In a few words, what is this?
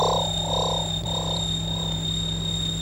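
tone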